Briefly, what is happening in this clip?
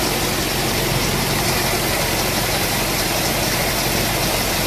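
1954 Trackmobile T2M running steadily at idle while its hydraulics slowly move the coupler.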